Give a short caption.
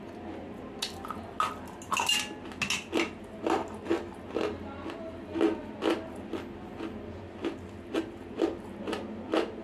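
Dry, semi-roasted clay chunks being bitten and chewed right at a microphone.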